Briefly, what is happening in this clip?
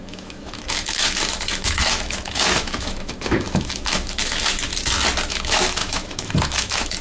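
Foil packs of 2020 Panini Select football cards being torn open and handled with gloved hands.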